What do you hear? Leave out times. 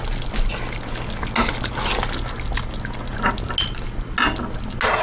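Metal spoon scraping and knocking against a cooking pot as thick beef and potato curry is scooped out and dished into a bowl: half a dozen sharp clinks at uneven intervals.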